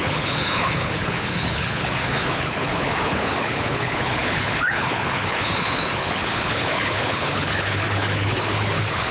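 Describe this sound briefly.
Steady roadway traffic noise from a busy city street.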